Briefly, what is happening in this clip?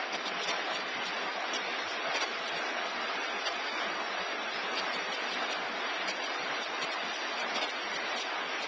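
Paper take-away box forming machine running: a steady, dense mechanical clatter of many small ticks over a hiss.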